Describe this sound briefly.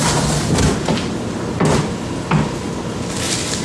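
Bubble wrap and tape being handled and adjusted where it hangs across a doorway: soft plastic rustling in two stretches, with a few short knocks.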